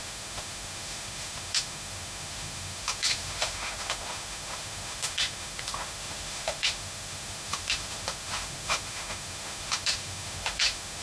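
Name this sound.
scissors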